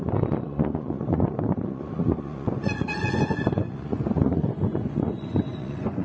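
Road traffic noise with wind buffeting the microphone throughout; a vehicle horn honks once, for just under a second, about two and a half seconds in.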